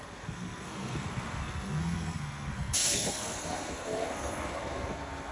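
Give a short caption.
City street traffic: a steady low engine rumble from passing vehicles.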